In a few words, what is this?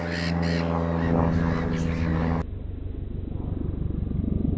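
engine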